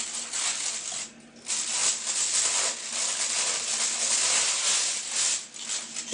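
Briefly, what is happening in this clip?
Aluminium foil crinkling without a break as it is wrapped and rolled tightly around a filled plastic bag.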